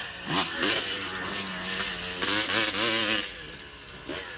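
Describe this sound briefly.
Single-cylinder two-stroke engine of a 1991 Honda CR250 motocross bike, revving up and down hard as it is ridden round a dirt track.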